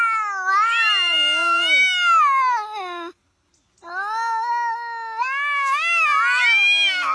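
Cats yowling in a face-off: two long, wavering yowls, each about three seconds, with a short silent gap between them. A lower, steadier yowl starts near the end.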